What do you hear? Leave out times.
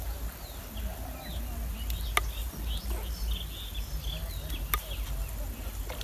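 Outdoor ambience: a steady low rumble.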